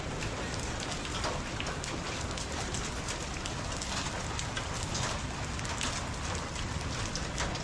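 Rain mixed with pea-sized hail falling on a wet concrete driveway: a steady hiss with many small, sharp ticks of hailstones striking.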